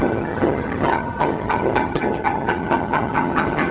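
Haunted-house soundtrack: a few held eerie tones under a rapid run of sharp clicks and knocks, about four or five a second, over a low rumble.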